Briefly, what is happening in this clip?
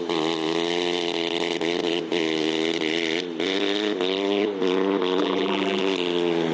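Go-kart engine running hard, its pitch rising and falling as the revs climb and drop.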